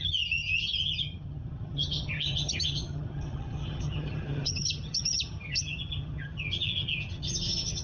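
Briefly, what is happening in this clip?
Orange-headed thrush (anis merah) singing: a continuous run of quick, varied whistled phrases and chatters, many sliding up or down in pitch.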